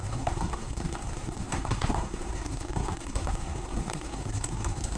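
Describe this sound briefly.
Typing on a computer keyboard: irregular quick keystrokes as numbers are entered.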